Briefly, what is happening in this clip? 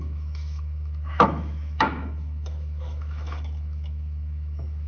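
PVC pipe and fittings being handled.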